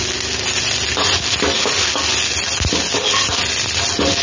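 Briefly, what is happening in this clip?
Diced onion, garlic and dried red chillies frying with a steady sizzle in a wok, stirred with a metal ladle that scrapes and knocks against the pan many times.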